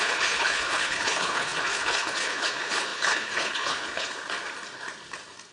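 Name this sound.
applause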